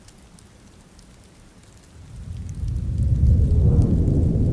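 Soft steady rain with scattered drips. About two seconds in, a deep roll of thunder swells up, is loudest near the end, and begins to fade.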